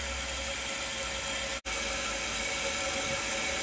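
Toilet tank refilling: a steady hiss of the fill valve with water running into the tank, broken once by a split-second dropout a little under halfway through.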